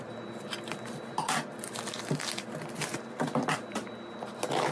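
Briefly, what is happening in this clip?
Hands opening and unpacking a delivery package: irregular small clicks, taps and rustles of packaging being handled, with a few louder sharp clacks spread through.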